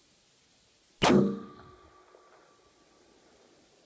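.300 WSM rifle firing a single shot about a second in: one sharp, loud report that dies away quickly, followed by a faint ringing tone that lingers for about a second and a half.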